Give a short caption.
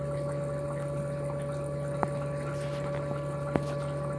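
Small electric pump humming steadily as it pumps mineral oil, with a faint trickle of oil running over the board.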